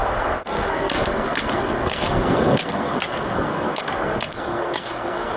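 A paintball marker firing a string of sharp shots, about two a second, over steady wind noise.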